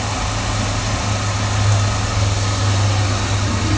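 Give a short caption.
Water from a garden hose spray nozzle running into a plastic bucket, a steady hiss of spray.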